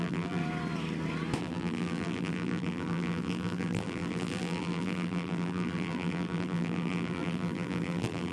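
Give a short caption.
New Year fireworks going off.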